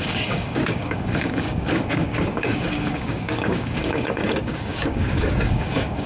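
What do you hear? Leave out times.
Stiff bristle brush scrubbing and scraping dried mud-nest debris off a TV's sheet-metal back panel, in many short, irregular scratchy strokes.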